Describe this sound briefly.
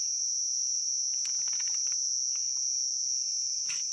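Steady, high-pitched drone of night insects, a continuous chorus like crickets. Short rustles and light clicks from handling a food pouch and a plastic water bottle sit over it.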